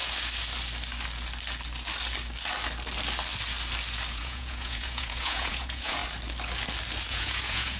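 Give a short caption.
Bowman baseball card pack wrappers being ripped open and crinkled by hand in irregular crackling bursts, with cards handled in between.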